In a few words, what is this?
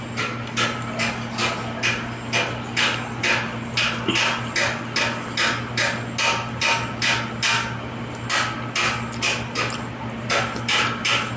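chewing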